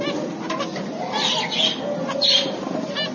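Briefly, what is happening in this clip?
Zebra finches, white ones among them, calling with many short, high, repeated beeping calls, mixed with the flutter of wings as the birds flit about.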